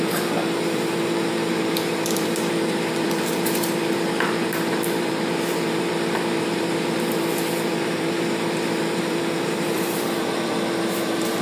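Steady background hum with a faint click about four and a half seconds in.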